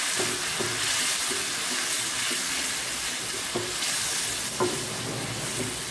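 Shark dry-fish masala sizzling in a hot kadai with a little water just added, with a spoon stirring through it. A few knocks of the spoon against the pan come in the second half, the sharpest near the end.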